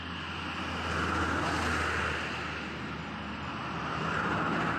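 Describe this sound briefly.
Passing road vehicles.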